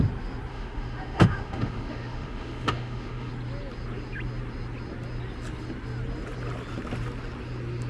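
Kayak paddling on calm water: a few sharp knocks of the paddle against the plastic kayak, with drips and light splashes. The loudest knock comes about a second in. Under them runs a steady low hum.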